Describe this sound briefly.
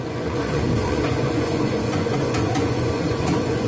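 Wire whisk stirring strained yogurt (chaka) in a glass bowl.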